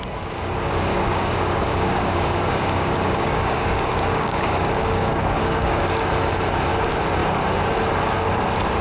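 Steady street traffic noise with a steady engine hum, getting louder about half a second in and then holding level.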